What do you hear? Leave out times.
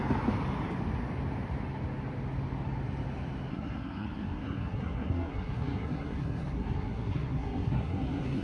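Street traffic at a light-rail stop.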